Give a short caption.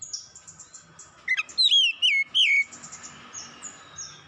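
Oriental magpie-robin singing loudly.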